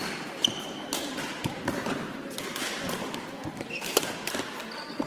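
Badminton rally: rackets striking the shuttlecock with sharp clicks and the players' feet thudding on the court, with short high squeaks of shoes on the floor.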